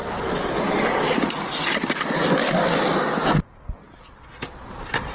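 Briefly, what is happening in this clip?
Skateboard wheels rolling over a concrete skatepark, a rumbling roll that swells and fades as the board rides the bumps and banks. It is marked by sharp clacks of the board and wheels striking the concrete, and is broken by a few abrupt cuts.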